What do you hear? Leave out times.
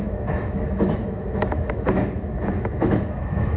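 Meitetsu electric train running along single track, heard from inside the leading car: a steady low rumble and hum, with frequent clicks of the wheels over the rail joints.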